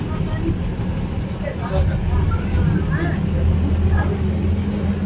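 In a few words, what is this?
bus engine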